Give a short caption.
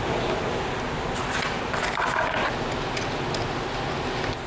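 Hand assembly of a 3D printer: small metal parts and tools clinking and tapping at irregular intervals, with short stretches of rustling from the parts bags and packaging.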